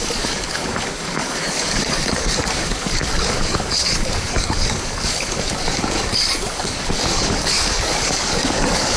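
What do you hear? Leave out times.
Wind buffeting the microphone in a continuous low rumble over the wash of sea waves, with a few faint high ticks scattered through.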